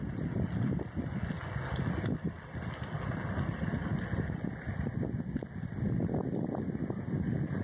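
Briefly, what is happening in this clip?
Wind buffeting the microphone of a handheld camera on a moving bicycle: a gusty low rumble that rises and falls, with the bike's tyres rolling on asphalt beneath it.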